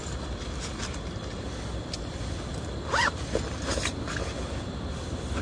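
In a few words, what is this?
zipper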